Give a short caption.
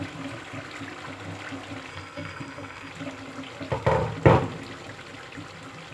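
Stew simmering in a pot with a steady sizzling hiss.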